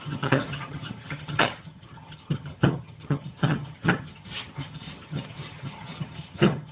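Irregular clicks and short knocks of a screwdriver working the mounting screws of a blue plastic cut-in (old-work) electrical box set in drywall, turning the screws that swing its clamping flaps down against the back of the drywall.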